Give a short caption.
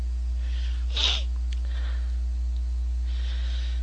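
A man's breathing: several short, breathy exhales or sniffs.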